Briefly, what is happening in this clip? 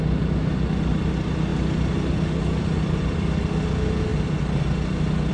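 A steady low motor hum with a constant pitch, like an engine running at idle.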